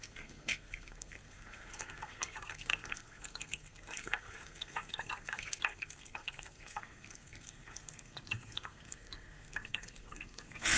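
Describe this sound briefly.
A cat lapping from a thin stream of tap water, with quick wet smacking clicks over the trickle of the running tap.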